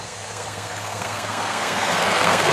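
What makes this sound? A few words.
rain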